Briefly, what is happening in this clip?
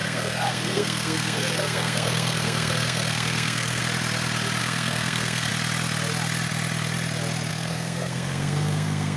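Sport motorcycle engines idling steadily at close range.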